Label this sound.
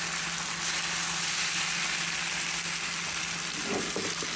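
frying food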